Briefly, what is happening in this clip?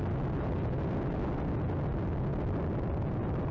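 Space Shuttle ascent: its solid rocket boosters and main engines make a steady, deep roar.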